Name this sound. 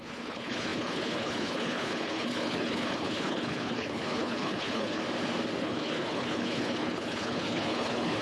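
ship engine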